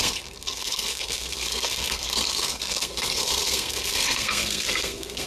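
Clear plastic wrap crinkling irregularly as hands handle bagged plastic motorcycle fairing pieces.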